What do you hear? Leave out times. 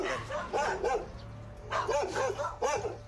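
A dog barking excitedly in quick runs of short, high barks, with a thin whine in the pauses between runs. The dog is worked up by a person approaching it.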